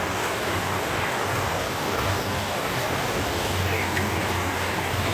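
Rain-swollen creek rushing steadily. A low hum comes in about three and a half seconds in.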